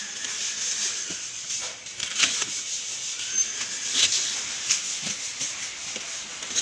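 Clear plastic wrapping crinkling and rustling as it is pulled off a ceramic toilet bowl in its cardboard box, with irregular crackling and a few sharper clicks.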